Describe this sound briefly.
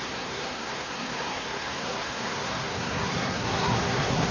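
Steady rain falling on pavement.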